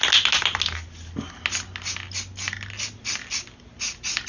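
Aerosol can of gold metallic spray paint sprayed in short bursts, a quick hiss about three times a second, laying a light coat on small metal hinges. A brief clatter comes at the start.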